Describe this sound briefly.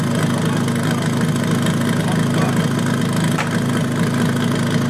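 Portable fire-sport pump engine idling steadily.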